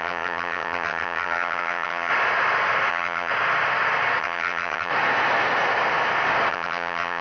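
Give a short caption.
Heavy diesel engine of a mobile crane running steadily while it holds a locomotive wheelset on its chains.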